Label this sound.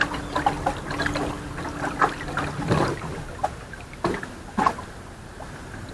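trolling motor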